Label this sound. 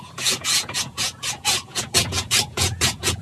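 canvas rubbing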